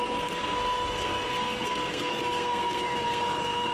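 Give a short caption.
Electric hand mixer running at one steady speed, its twin wire beaters creaming softened butter in a glass bowl as sugar is added gradually.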